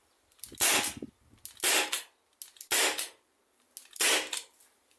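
Byrna SD CO2 launcher firing four shots about a second apart, each a sharp pop with a short tail. The launcher runs on an 8-gram CO2 cartridge and is fitted with a custom valve pin.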